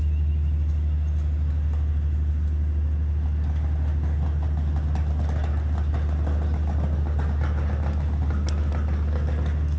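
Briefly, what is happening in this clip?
Fast passenger ferry's engines running with a steady, deep rumble, heard from the open deck as the ship manoeuvres in harbour, with a faint pulsing hum above it.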